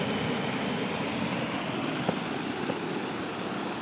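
Steady rushing of foam solution discharging through a Hose Monster flow-test diffuser during a foam system flow test. A single sharp click comes a little past halfway.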